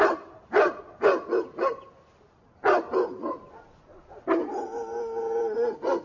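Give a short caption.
A dog barking in quick runs of short, sharp barks.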